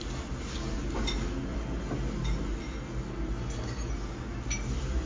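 Restaurant dining-room sound: a steady low hum with a few light clinks of dishes and cutlery spread through it.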